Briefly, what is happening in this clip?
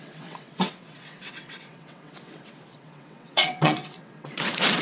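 Potting soil pouring from a plastic potting-soil bag, the bag crinkling and the soil rustling in a steady, crackly stream.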